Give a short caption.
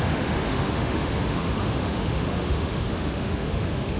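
Water rushing through the open gates of a concrete dam spillway: a steady, even rush of churning white water.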